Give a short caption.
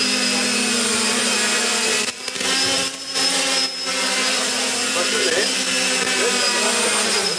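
Electric motors and propellers of a quadcopter drone whirring steadily as it hovers.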